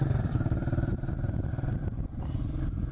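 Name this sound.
sprayer engine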